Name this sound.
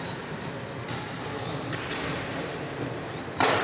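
badminton rally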